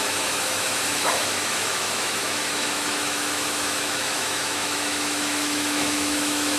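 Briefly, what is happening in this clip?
Robot vacuum cleaners running.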